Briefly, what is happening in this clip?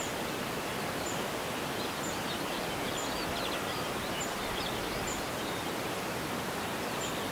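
Steady outdoor country ambience: an even hiss of open air with faint, scattered distant bird chirps.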